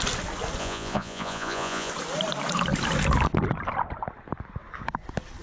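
Sea water lapping and splashing close against a camera held at the waterline. About three seconds in, the camera dips under the surface: the sound turns muffled and dull, with small bubbling clicks, until it comes back up near the end.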